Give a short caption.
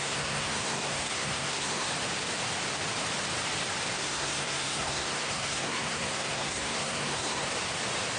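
Steady rushing of a rocky forest stream, an even hiss with no breaks.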